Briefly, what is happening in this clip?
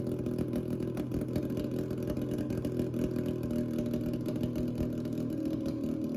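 1978 Polaris Cobra 440 snowmobile's two-stroke engine running with its exhaust not yet fitted. It idles steadily.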